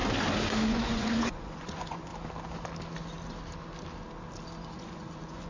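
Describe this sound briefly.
Electric refuse compactor truck at work.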